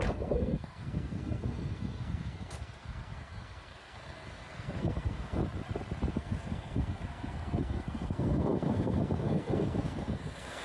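A car door shuts with a sharp thud just at the start. After that comes an uneven low rumble from the 2016 Volvo XC90 T6's supercharged and turbocharged 2-litre inline four-cylinder, idling.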